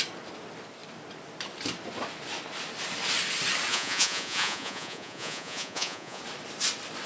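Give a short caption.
Rustling and sliding of a car headliner's fabric as it is handled and pulled straight over a cardboard box, with a few light clicks and taps mixed in.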